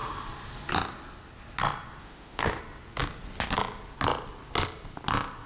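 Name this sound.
slime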